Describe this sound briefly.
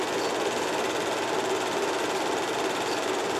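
8mm film projector running steadily, its motor and film-advance mechanism making an even mechanical whir.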